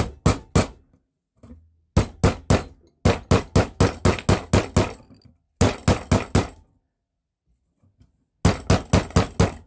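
Small metal hammer striking the balled end of a brass wire seated in a steel drill gauge, flattening it into a rivet head. Sharp metallic blows come in five quick bursts of three to ten strikes, with short pauses between.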